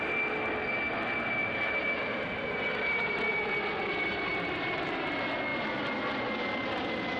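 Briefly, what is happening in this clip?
A Boeing 747-400F freighter's four jet engines at climb power as it passes overhead after take-off.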